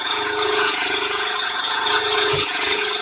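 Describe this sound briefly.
Small laminating roller rolled back and forth over resin-wetted spread-tow carbon fabric on a board: a rough rubbing rumble in repeated strokes, with scattered low bumps.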